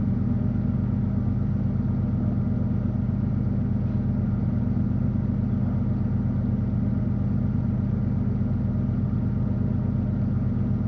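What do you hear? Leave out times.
Steady low droning hum with a faint high-pitched whine above it, unchanging throughout, with a few faint clicks late on.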